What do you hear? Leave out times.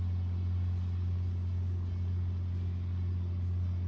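Steady low engine drone.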